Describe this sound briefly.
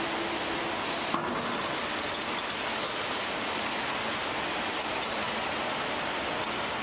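Steady industrial machinery noise from a steel slit-coil packing line.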